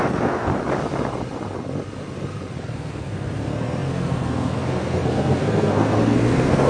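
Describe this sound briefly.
Motorcycle engine heard from on board, its revs rising and falling through the bends, with wind noise on the microphone.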